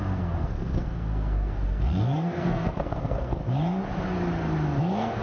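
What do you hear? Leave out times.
BMW M135i's turbocharged straight-six revved again and again while the car stands still, each blip rising quickly and falling away more slowly, with pops and crackles from the exhaust as the revs drop, echoing inside a tunnel.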